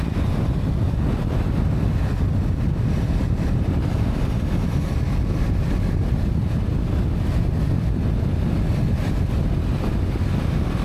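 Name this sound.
motorcycle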